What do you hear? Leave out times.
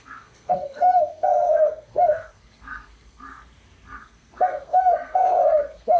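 Caged Malay dove cooing.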